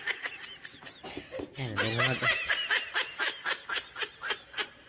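A person laughing: a long run of quick, high-pitched giggles, broken about a second in by a sharp intake of breath, then carrying on and fading out near the end.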